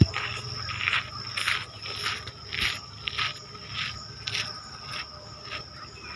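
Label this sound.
footsteps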